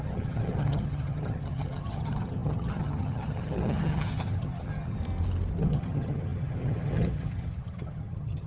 Berlin, Treptower Park, river Spree - rowing regatta training
Treptower Park, at the river Spree, training for a rowing regatta, boats passing-by back and forth, river side ambience
(SD702, DPA4060)